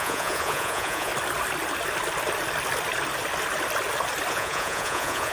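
Small rocky creek running over stone ledges and between stones: a steady rush of water.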